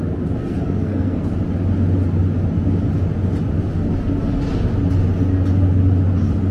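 Steady low hum of a supermarket's refrigerated display cases, running evenly with no breaks.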